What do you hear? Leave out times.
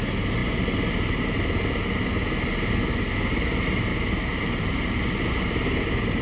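Steady drone of a helicopter in flight heard from inside the cabin: engine and rotor noise with a constant high whine over a low hum.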